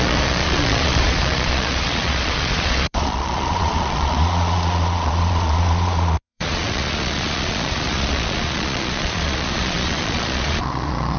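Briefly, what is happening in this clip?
Heavy rain and running floodwater on a street as a steady hiss, with passing traffic, cut into several short takes that start and stop abruptly.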